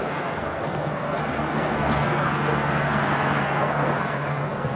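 Engine drone of a passing vehicle over a steady low hum, swelling to a peak midway and easing off toward the end.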